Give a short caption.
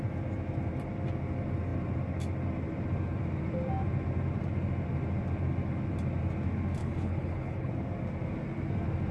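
Large John Deere tractor's diesel engine running steadily under way, heard as a constant drone inside the closed cab.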